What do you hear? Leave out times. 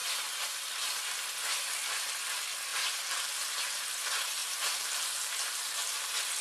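Bacon strips sizzling steadily in hot garlic olive oil in a frying pan on high heat.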